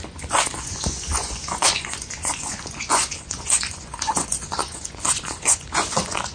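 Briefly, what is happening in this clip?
A litter of puppies eating soaked puppy food from a shared pan.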